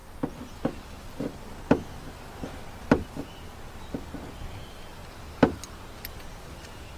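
Light plastic clicks and knocks from an Anderson power connector being handled and pushed into its socket on a dual battery box. They come irregularly, about one or two a second, with the sharpest around three seconds in and again near six seconds.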